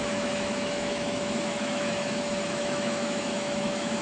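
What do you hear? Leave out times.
WAP GTW 10 wet-and-dry vacuum cleaner (1400 W) running steadily, a constant whine over its rushing air.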